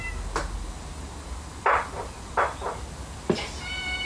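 A few sharp knocks and clicks as the dismantled strimmer engine is handled on a workbench, the loudest about two seconds in. A cat meows briefly at the start and again near the end.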